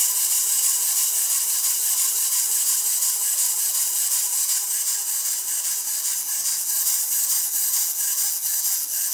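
Steady mechanical whirring with a strong hiss and a fine, rapid rattle. It runs unbroken and cuts off suddenly.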